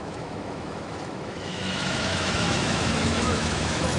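Steady hiss of rain and wet-road traffic on a city street, growing louder a little under two seconds in.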